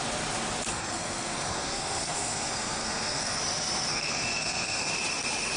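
Steady railway platform background noise beside blue sleeper-train carriages, with one sharp click about a second in and a thin high steady tone over the last two seconds.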